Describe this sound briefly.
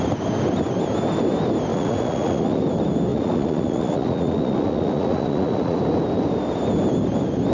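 Wind buffeting the camcorder microphone: a loud, steady rumble, with a faint thin wavering whine above it.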